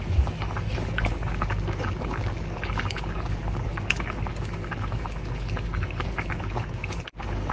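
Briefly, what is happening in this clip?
Broth with pork and vegetables simmering in a large pot, bubbling and crackling steadily, with a silicone spoon stirring through it now and then.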